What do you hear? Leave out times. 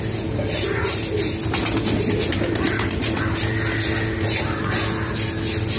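Domestic pigeons cooing, with scattered short rustles and clicks throughout.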